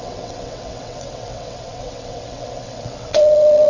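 Icom IC-7300 transceiver in CW mode: faint receiver hiss, then near the end a single steady sidetone beep of about a second as the transmitter is keyed to read the antenna's SWR on 20 meters.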